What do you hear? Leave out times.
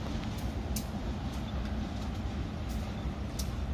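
Diesel-electric freight locomotives, including new GE AC44i units, shunting slowly through a rail yard: a deep engine rumble that fades gradually.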